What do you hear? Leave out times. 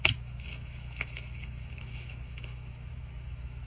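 Tarot cards being handled.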